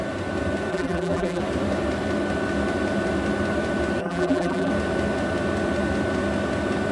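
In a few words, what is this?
diesel heater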